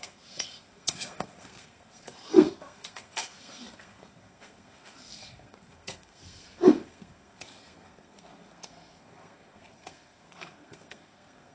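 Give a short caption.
Eating at the table: scattered clinks, taps and scrapes of dishes and cutlery.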